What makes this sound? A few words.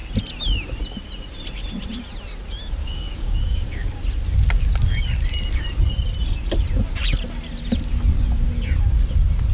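birds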